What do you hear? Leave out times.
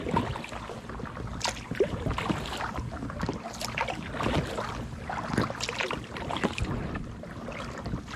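Paddling an inflatable Challenger K1 kayak.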